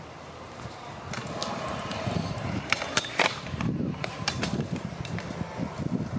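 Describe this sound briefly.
Stunt scooter wheels rolling over concrete skatepark ramps, with sharp clacks of the scooter hitting the concrete.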